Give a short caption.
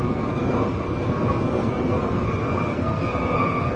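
Interior running sound of a Yokohama Municipal Subway 3000R car (Mitsubishi IGBT-VVVF control) travelling through a tunnel: a continuous rumble of wheels on rail.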